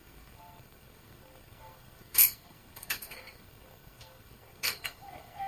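About four sharp metallic clicks as the steel rail and pipe fitting at the top corner of a Z-rack clothes rack are worked into place by hand, the first and last the loudest. A baby cries faintly near the end.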